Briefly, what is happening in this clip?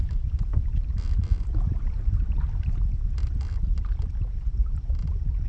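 Canoe paddles dipping and splashing in the water in irregular strokes, over a steady low rumble of wind on the microphone.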